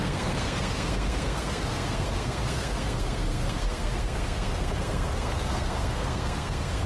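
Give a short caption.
A thunderstorm recording.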